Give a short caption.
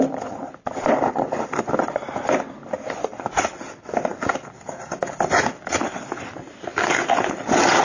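Cardboard box being opened, with scattered short clicks and scrapes.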